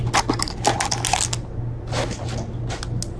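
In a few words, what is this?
plastic wrapper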